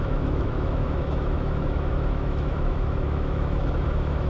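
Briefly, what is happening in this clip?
Vehicle engine running steadily while under way, with road noise.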